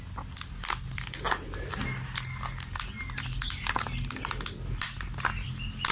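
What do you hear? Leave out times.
Clear plastic lure packaging being handled and opened: irregular crinkling with sharp plastic clicks and snaps.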